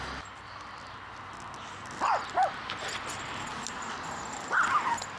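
Pekingese puppies yipping in play: two short, high yips falling in pitch about two seconds in, then another small cluster of yips a couple of seconds later.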